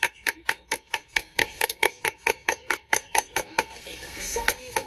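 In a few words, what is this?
clicking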